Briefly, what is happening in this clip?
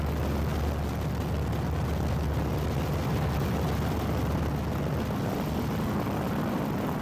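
Steady engine and airflow noise heard from inside a low-flying aircraft.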